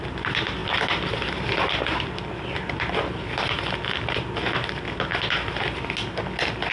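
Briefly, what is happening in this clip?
Packaging pouches and bags crinkling and rustling in the hands as they are opened and handled, in quick irregular crackles.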